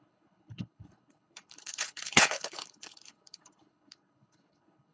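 Foil wrapper of a trading card pack crinkling and tearing open: a few clicks, then a dense run of crackles that peaks about two and a half seconds in and thins out into scattered ticks.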